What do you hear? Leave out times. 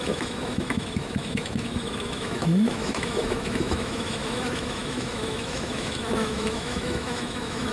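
Insects buzzing in a faint steady hum.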